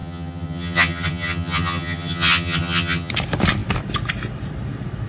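Scattered small clicks and light knocks of plastic cassette adapter shells being handled, over a faint steady low hum.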